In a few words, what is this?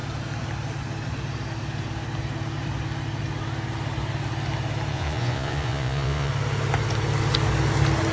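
SUV engine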